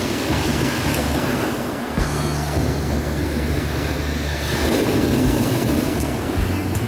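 Sea surf washing onto the beach, swelling about four and a half seconds in, with wind rumble on the microphone.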